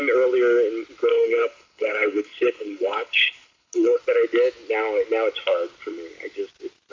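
Only speech: a person talking steadily in short phrases with brief pauses, the sound narrow and thin like a voice over a call or radio.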